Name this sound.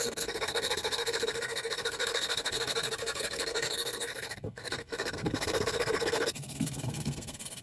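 file, rotary tool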